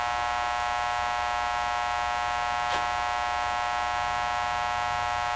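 Steady electrical mains hum with a high, buzzy stack of tones, unchanging throughout, and one faint click about two and a half seconds in.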